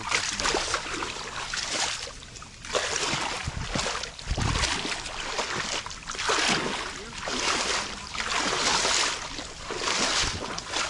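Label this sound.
wading water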